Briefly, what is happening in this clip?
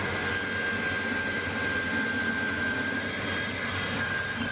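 Electric slicer-shredder motor running with a steady high whine while shredding carrots pushed down its feed chute.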